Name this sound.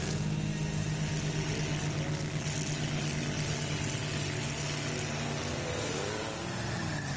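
truck engine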